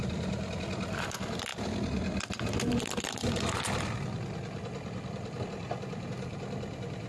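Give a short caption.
Car engine running slowly as the tyre rolls over a hard plastic toy pram holding a doll.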